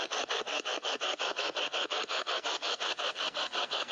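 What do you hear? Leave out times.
Spirit box.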